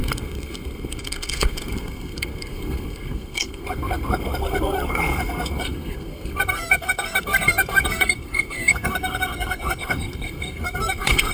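Snow geese calling: many short, high honks overlapping, sparse at first and growing dense from about four seconds in. Near the end a single sharp, loud click stands out above the calls.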